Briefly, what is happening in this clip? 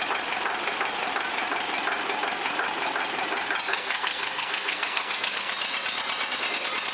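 Zetor 25K tractor's two-cylinder diesel engine running steadily at idle with a fast, even pulsing beat.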